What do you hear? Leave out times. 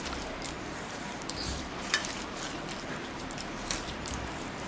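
Hand kneading grated green mango with kasundi mustard sauce in a stainless steel bowl: soft, wet squishing and rustling, with a few light clicks.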